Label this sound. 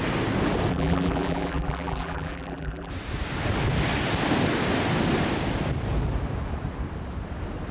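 ocean waves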